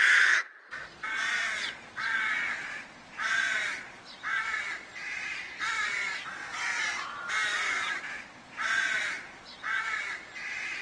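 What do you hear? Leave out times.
Rooks cawing.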